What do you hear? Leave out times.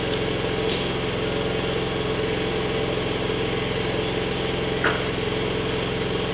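Small engine running steadily at a constant speed.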